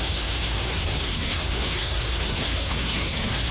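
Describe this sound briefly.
Steady outdoor background noise: an even hiss over a low rumble, with no distinct events.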